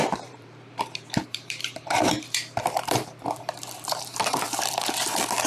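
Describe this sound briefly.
Clear plastic shrink-wrap on a trading-card box crinkling and tearing as it is slit and peeled off by hand, in irregular rustling bursts with sharp crackles.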